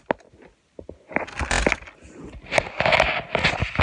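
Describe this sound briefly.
Handling noise of a phone being picked up and moved.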